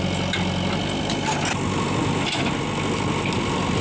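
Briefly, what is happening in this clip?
JCB 3DX backhoe loader's diesel engine running steadily while the backhoe arm works through brush.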